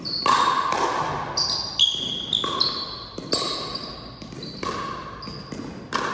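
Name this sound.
ball game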